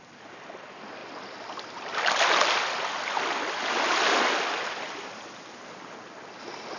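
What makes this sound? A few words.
sea waves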